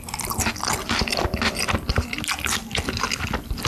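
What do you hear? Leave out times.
Close-miked chewing with many sharp crunches, as pieces of crispy glutinous-rice tangsuyuk (sweet and sour pork) are bitten and chewed.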